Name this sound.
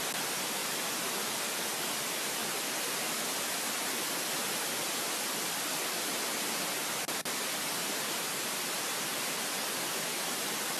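static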